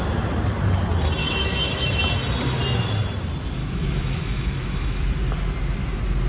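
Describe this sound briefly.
City road traffic: a steady low rumble of vehicle engines and tyre noise.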